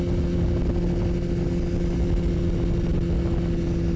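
Motorcycle engine running at a steady cruise with an unchanging pitch, under a heavy low wind rumble on the helmet microphone.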